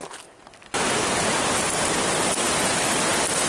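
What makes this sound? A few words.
stream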